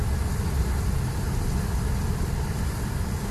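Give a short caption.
Steady engine drone and wet-road tyre noise heard inside a heavy truck's cab while it drives downhill.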